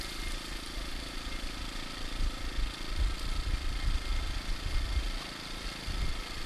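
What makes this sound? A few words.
frying food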